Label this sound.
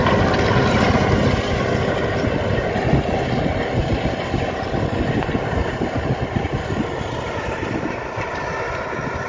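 tractor engine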